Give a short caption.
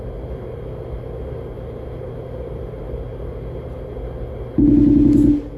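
Steady low hum and rumble with a thin, faint high whistle and no speech.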